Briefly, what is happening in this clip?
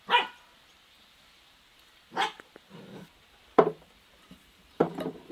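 A wooden serving spoon scraping and scooping rice onto ceramic plates, with scattered knocks and clinks.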